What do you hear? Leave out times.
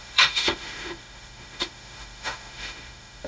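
Flat paintbrush stroking and dabbing paint onto a canvas, a soft scratchy brushing with light taps scattered throughout.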